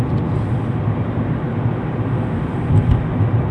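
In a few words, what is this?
car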